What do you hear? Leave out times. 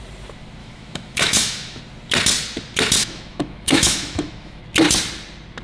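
Pneumatic nail gun firing into a drawer's hardboard bottom panel: a string of sharp shots at uneven intervals, about a dozen in all.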